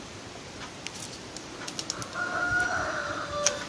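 A faint rooster crow, one call of about a second and a half starting midway through, over near-silent room tone with a few faint ticks.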